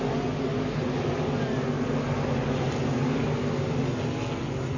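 Race car engines running steadily at speed, a loud continuous drone.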